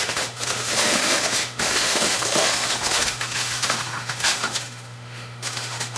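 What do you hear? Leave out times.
Crumpled aluminum foil crinkling loudly in repeated bursts as the layers of a foil packet of potatoes are pulled open by hand, with short pauses between handfuls.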